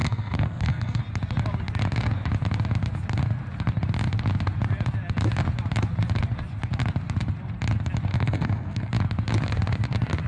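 Fireworks display: a dense, irregular barrage of bangs and crackles from aerial shells and low effects bursting, over a steady low rumble.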